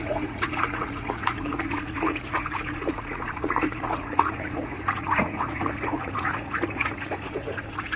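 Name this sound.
water pump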